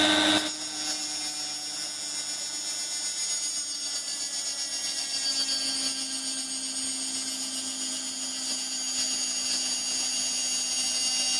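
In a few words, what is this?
angle grinder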